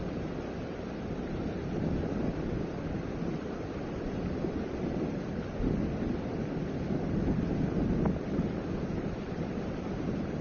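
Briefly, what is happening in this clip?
Fast river current rushing and churning white just below a barrage, a steady water roar, with wind gusting on the microphone.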